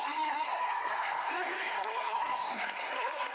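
A woman's voice wailing one long, high held note into a microphone, gliding up at the start and fading near the end: a comic imitation of a mother weeping. Audience applause and crowd noise run underneath.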